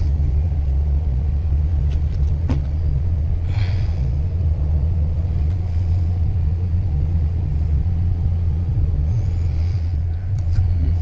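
Steady low mechanical hum, with a faint click about two and a half seconds in and a light scrape a second later.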